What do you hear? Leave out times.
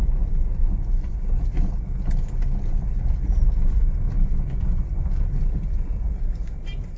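Low road rumble of a Honda Mobilio rolling over a rough, unpaved road, heard from inside the cabin, with only faint scattered ticks. The suspension no longer clunks now that its loose stabilizer links have been tightened.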